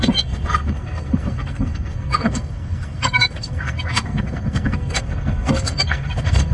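Light metallic clinks and ticks, scattered and uneven, as steel lug bolts are handled and threaded into an alloy wheel's hub by hand, several clinks ringing briefly, over a low steady background rumble.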